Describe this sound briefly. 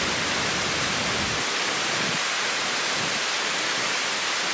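Water pouring over a low concrete weir and rushing through rocks below it: a steady, unbroken rush of falling water.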